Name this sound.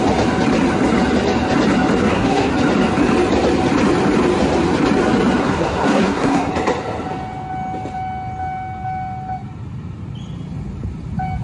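train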